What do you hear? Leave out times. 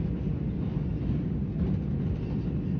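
New York City subway train rolling slowly along an elevated station platform, heard from inside the car: a steady, loud rumble of wheels on rails with some clatter.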